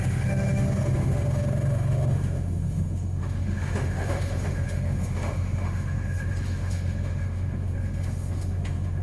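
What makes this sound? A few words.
truck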